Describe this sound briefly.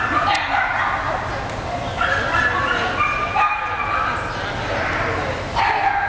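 A dog whining and yipping, with repeated short high-pitched calls throughout, over a background of people talking.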